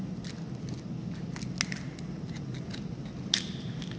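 A few sharp small clicks of a metal bead chain and the white plastic clutch mechanism of a roller blind as the chain is handled and fitted into it, the loudest near the end, over a steady low hum.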